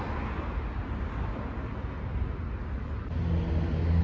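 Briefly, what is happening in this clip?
City road traffic: a steady wash of car and tyre noise from a busy avenue.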